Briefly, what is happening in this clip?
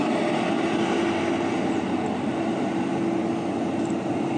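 Semi tractor-trailer's diesel engine running steadily as the truck drives across a dirt lot, heard from a distance, growing a little quieter as it moves away.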